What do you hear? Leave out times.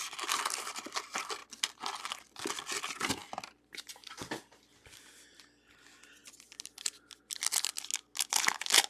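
Trading-card pack wrappers being torn open and crinkled by hand, with cards handled and shuffled.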